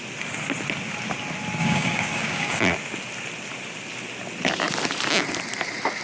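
Rain falling in a steady hiss, with scattered sharp drops striking close by, a cluster of them about four and a half seconds in.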